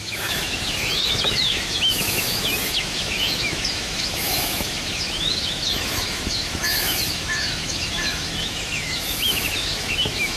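Many birds singing at once, a dense chorus of short chirps and whistles, with a short high hiss coming back about every two and a half seconds.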